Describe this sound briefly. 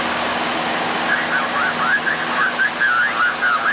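Steady drone of a light plane's engine and airflow heard inside the cabin, with a low hum.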